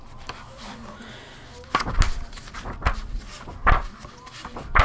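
Flipping through a hardcover Player's Handbook, with three sharp thumps and page rustles as the book is handled on the desk.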